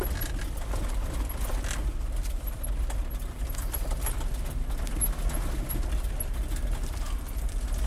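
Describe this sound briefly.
Inside a Jeep's cab while it drives slowly over a gravel road: a steady low rumble of engine and tyres with constant small rattles and creaks from gear in the back, which the driver takes for his toolbox.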